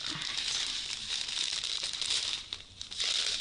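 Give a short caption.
Small plastic packets of diamond painting drills crinkling as they are handled and laid out.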